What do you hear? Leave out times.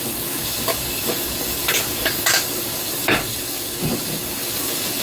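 Kitchenware clinking and knocking several times.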